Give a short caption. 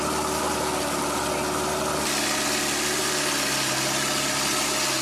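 Exposed stern-mounted engine of a Thai longtail boat running steadily under way, a loud even drone over rushing water and wind.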